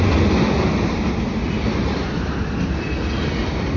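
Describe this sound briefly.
Freight train passing.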